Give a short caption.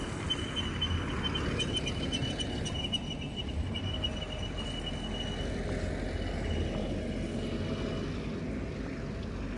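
Roadside traffic: cars passing on a paved road, the sound swelling as vehicles go by over a steady low rumble.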